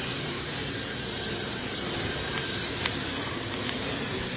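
Steady high-pitched insect trill, with short rapid chirps coming and going above it, busiest in the second half.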